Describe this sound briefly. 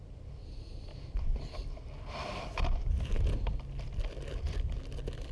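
Close handling noise.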